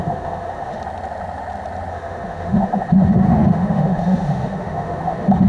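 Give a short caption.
Scuba diver's regulator breathing heard underwater.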